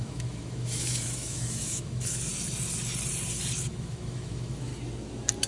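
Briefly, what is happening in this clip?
Aerosol spray can sprayed through its straw nozzle onto an engine valve cover in two bursts.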